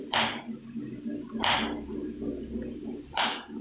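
Kitchen knife slicing through a carrot and striking the cutting board: three separate chops, roughly one and a half seconds apart.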